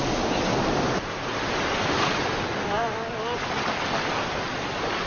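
Ocean surf washing and breaking on a sandy beach, with wind. A short wavering tone sounds briefly about two and a half seconds in.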